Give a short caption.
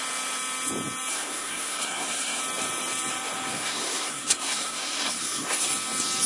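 Pressure washer running: a steady motor-pump whine under the hiss of a high-pressure water jet hitting an alloy car wheel.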